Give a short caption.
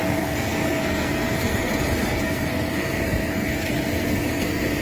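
Heavy diesel concrete-paving machinery running steadily: a Gomaco slip form paver extruding a concrete bunk with a ready-mix concrete truck alongside. The result is a constant engine drone with a couple of unchanging hum tones.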